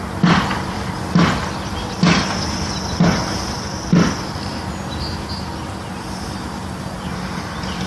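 Sledgehammer driving a felling wedge into the cut of a cottonwood tree: six sharp strikes about a second apart, stopping about four seconds in.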